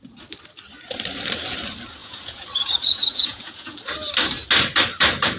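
Flock of domestic pigeons taking off with a rush of flapping wings, loudest in a quick run of sharp wing claps about four seconds in and again at the very end. A few high bird chirps come about three seconds in.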